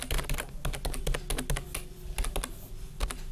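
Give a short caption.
Typing on a Logitech MK240 Nano wireless keyboard: a fast, irregular run of key-press clicks, picked up by a lapel microphone held just above the keys.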